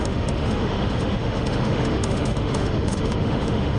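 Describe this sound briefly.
Steady in-cabin running noise of an E5 series Shinkansen at high speed: a constant low rumble with a steady hum, heard inside the passenger car.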